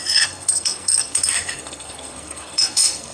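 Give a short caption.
Quick clicks and scrapes of a utensil against the bowl and clay handi as cream is scraped into the simmering chicken curry, with a faint sizzle of the pot underneath.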